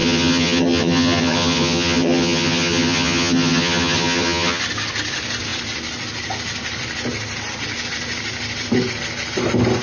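Water sloshing in a tub as toys and a rubber shark puppet are moved through it, a steady hiss with a few light knocks.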